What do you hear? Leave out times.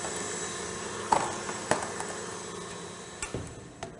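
Electric stand mixer whisking egg yolks.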